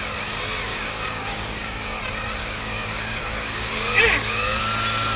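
Power drill in low range running steadily, turning the auger shaft of a DIY flow-frame honey pump, a low even hum. A brief higher sound comes in about four seconds in.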